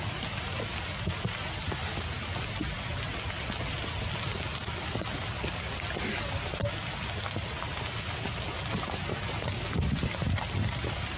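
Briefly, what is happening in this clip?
Steady rain falling on wet foliage, with a continuous hiss and many close drops ticking and tapping, some heavier than others.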